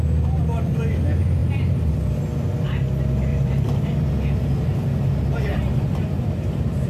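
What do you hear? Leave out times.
Volvo B7TL double-decker bus heard from inside the lower deck while under way: its Volvo D7C six-cylinder diesel and drivetrain give a steady low rumble.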